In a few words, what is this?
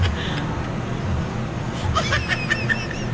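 laughter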